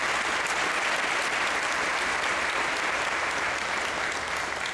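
Audience applauding: a steady wash of many hands clapping that eases off near the end.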